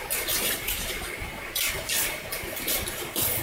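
Scissors snipping through a paper printout, cutting slits in a zoetrope template: about seven short, faint snips, unevenly spaced.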